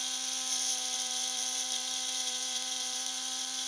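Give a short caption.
Electric spice grinder grinding whole dry spices and roasted chickpeas to powder, with a steady motor whine.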